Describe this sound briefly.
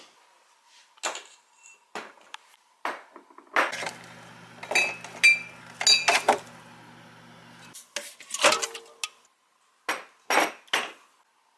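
Dishes, a metal bowl, cutlery and glassware clinking and clattering on a table, in irregular bursts of sharp knocks and clinks.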